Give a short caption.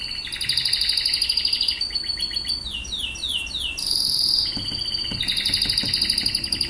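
Songbirds singing continuously.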